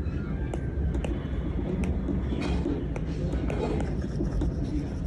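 iPad stylus tapping and drawing strokes on the tablet's glass screen, a scattering of light clicks at irregular intervals over faint steady background noise.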